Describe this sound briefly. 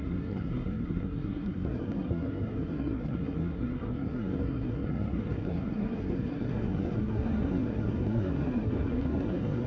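Motorcycle cruising steadily along a winding highway: heavy wind rush on the mounted camera's microphone over the engine's even drone, with no changes in speed.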